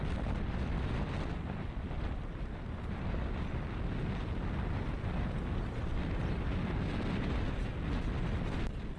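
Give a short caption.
Wind rushing over the microphone of a camera on a moving trekking bicycle, with tyre noise on the asphalt underneath.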